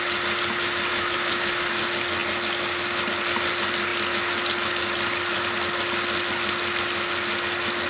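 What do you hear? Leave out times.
Cordless drill spinning a sprocket that runs a wet motorcycle chain through a bucket of soapy water.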